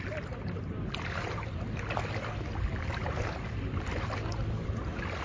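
Shallow seawater lapping and trickling close by, with small crackles and ticks over a low steady rumble.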